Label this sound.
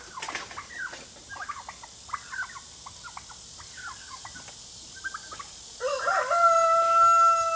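rooster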